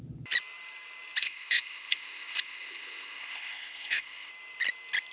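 About eight sharp, irregular clicks over a faint steady high-pitched whine, starting suddenly about half a second in.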